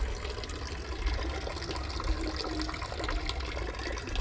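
A stream of water pouring steadily from a tiled wall fountain's spout and splashing into the stone basin below.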